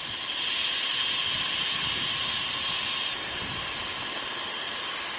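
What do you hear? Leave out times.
Airbus H135 T3 helicopter running on the helipad: a steady high turbine whine over a broad engine and rotor noise.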